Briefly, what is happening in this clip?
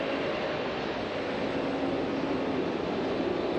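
Light road traffic in an airport's pick-up and drop-off lanes: a steady wash of car engine and tyre noise as vehicles pass.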